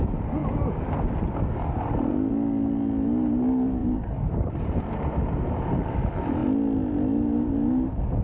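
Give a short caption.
Enduro motorbike engine running under load with a steady rumble.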